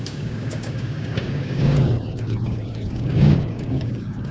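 Truck driving on a dirt fire road: a steady low engine and road hum that swells twice, with a few sharp knocks and rattles.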